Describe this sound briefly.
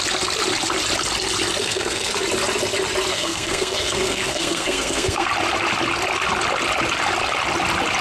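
Water pouring from a pipe outlet down a small stone waterfall into a garden pond, a steady trickling splash.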